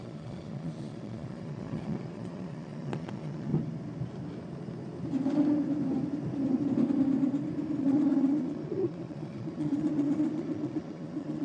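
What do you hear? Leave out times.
Jet cabin noise as the airliner rolls on the ground after landing: engines running and the wheels rumbling on the pavement.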